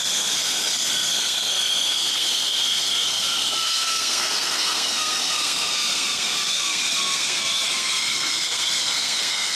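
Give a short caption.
Zipline trolley pulleys running along a steel cable, a steady whine that slowly falls in pitch as the trolley loses speed, over wind rushing past the microphone.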